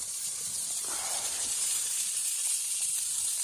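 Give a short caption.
Chicken sizzling on a wire grill over an open wood-stove firebox, a steady frying hiss with a few brief squeals and pops from the cooking meat and fire.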